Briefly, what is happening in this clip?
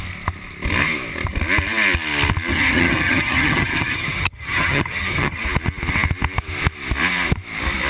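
Motocross dirt bike engine under hard riding, its pitch climbing and falling again and again with throttle and gear changes. Wind buffets the helmet-mounted camera throughout.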